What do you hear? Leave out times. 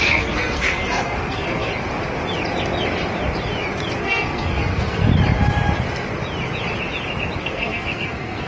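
Birds chirping and calling over a steady background hiss, with a few low thumps of wind on the microphone.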